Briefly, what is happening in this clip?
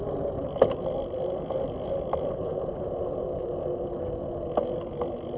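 Bicycle rolling along a paved path, heard from a bike-mounted camera: a steady hum from tyres and drivetrain with scattered sharp clicks.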